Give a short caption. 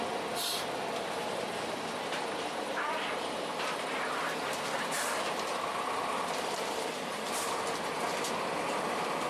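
Cummins ISC inline-six diesel of a 2002 Blue Bird CS transit bus running under way, heard from inside the cabin. The engine note steps up and down a few times as the Allison automatic changes speed, with several sharp clicks and rattles from the body along the way.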